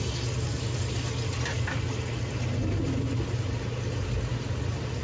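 Kitchen tap water running steadily into a sink, under a steady low mechanical hum.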